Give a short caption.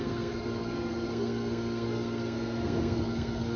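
The electric motors and hydraulic pumps of a scrap metal baler running with a steady hum.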